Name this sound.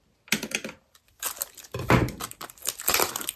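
plastic wrap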